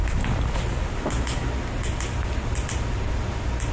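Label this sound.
clicking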